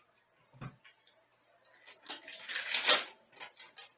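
Trading cards being handled and shuffled in the hands: a soft thump a little under a second in, then a couple of seconds of quick clicking and rustling as the cards slide over one another.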